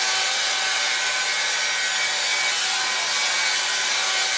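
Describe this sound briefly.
Helen of Troy 1.5-inch hot-air styling brush running steadily: an even rush of blown air with faint, steady motor tones, unchanged as the brush is worked through a beard.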